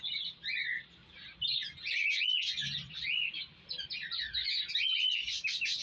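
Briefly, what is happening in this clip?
A flock of budgerigars chirping and chattering nonstop, many short rising and falling calls overlapping one another.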